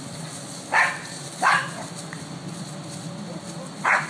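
Yorkshire terrier barking while playing: three short, sharp barks, two close together about a second in and one more near the end.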